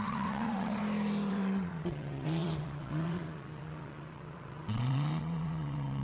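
1993 Mercedes-Benz W124 300D's turbocharged OM602 inline-five diesel revving hard: held high for about two seconds, then dropping, two quick blips, and a final rev that climbs about four and a half seconds in and slowly falls away.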